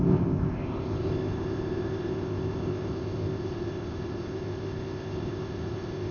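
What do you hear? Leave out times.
Motors of a Woodmizer MP360 four-sided planer starting one after another.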